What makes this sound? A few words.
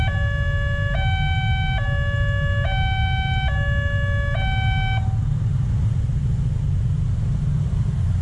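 level crossing alarm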